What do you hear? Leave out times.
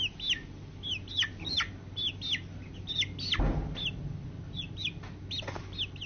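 White bantam chickens peeping.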